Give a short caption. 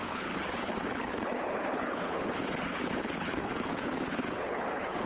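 Loud, steady cabin noise of a Piper Seneca twin-engine piston aircraft in flight, the engines and propellers at added power for a steep turn, mixed with airflow over the cockpit. A thin, high, steady whine runs through it.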